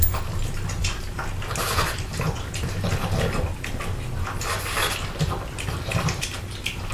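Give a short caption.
A pug eating watermelon flesh, with irregular wet chewing and smacking sounds and a few louder bursts.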